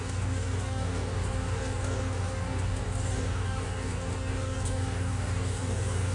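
Fish in coconut-milk sauce simmering in a wok, a soft even bubbling with faint scattered crackles, over a steady low electrical hum from the induction cooktop.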